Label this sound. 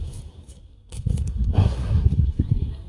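noise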